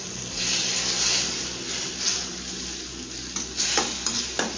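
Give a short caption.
Okra masala fry sizzling in a stainless-steel kadai, freshly wetted with ground masala and tamarind water, while a slotted steel spatula stirs and scrapes it.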